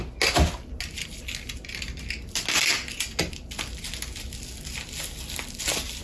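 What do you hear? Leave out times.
Plastic wrapping being torn and crinkled off a candle.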